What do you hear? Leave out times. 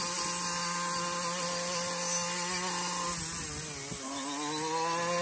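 Husqvarna 128R brushcutter's small two-stroke engine running at high, steady speed while mowing through horseradish.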